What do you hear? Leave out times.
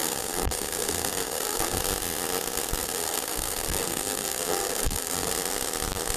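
Wire-feed (MIG) welding arc from a Weldinger MEW 201 SYN ECO inverter welder laying a bead on a thicker steel piece.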